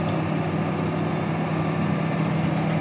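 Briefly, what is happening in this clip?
New Holland Braud 9090X olive harvester running as it harvests along the tree row.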